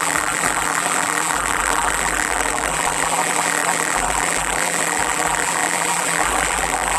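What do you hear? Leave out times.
Small two-stroke glow-plug nitro RC car engine running on WD-40 instead of nitro fuel.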